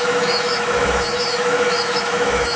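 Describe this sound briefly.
Router on a Mostly Printed CNC (MPCNC) slotting MDF with a 1/8-inch bit: a steady motor whine over the rasping noise of the bit cutting through the board. Short low pulses come and go as the machine moves.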